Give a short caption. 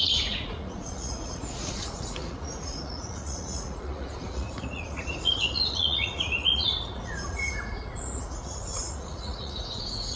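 A songbird singing.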